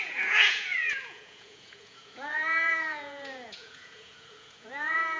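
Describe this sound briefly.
Two cats in a fight yowling.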